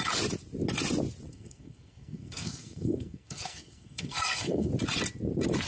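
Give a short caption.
Small metal hand rake scraping and raking through wet gravel and shell grit, digging for buried clams.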